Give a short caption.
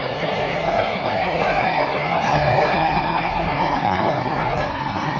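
Nagoya Subway Sakura-dōri Line 6050 series electric train running through its tunnel.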